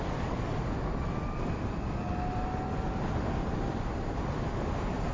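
Wind rushing over the microphone and road noise while riding a 2022 Zero FXE electric motorcycle at speed, with no engine sound. A faint rising whine runs through it from about a half to four seconds in.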